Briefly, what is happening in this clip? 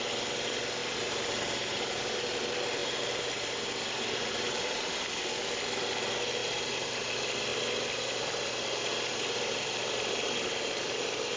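Harbor Freight horizontal metal-cutting band saw running, its bi-metal blade cutting through a 4140 steel bar with a steady hum and rasp.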